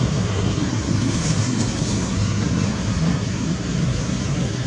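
A steady low background rumble, with a few faint brief high crackles about one to two seconds in.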